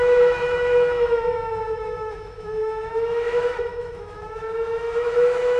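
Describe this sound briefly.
Two-foot-gauge steam locomotive whistle blowing several long blasts, its pitch sagging briefly between them.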